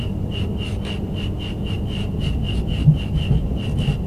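A screwdriver turning in the terminal screw of a miniature circuit breaker as a wire is clamped: light rubbing and scraping, with a few small knocks about three seconds in. Throughout there is a steady high-pitched pulsing chirp, about six pulses a second.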